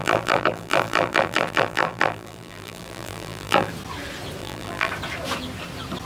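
Hand-forged cleaver made from a tractor plough disc chopping a green vegetable on a wooden cutting board in a fast, even rhythm of about four to five chops a second, stopping about two seconds in. About a second and a half later comes one louder single knock, then a few faint taps.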